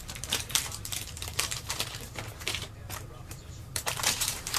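Foil trading-card pack crinkling as it is torn open and the cards are slid out, a run of irregular sharp crackles and clicks.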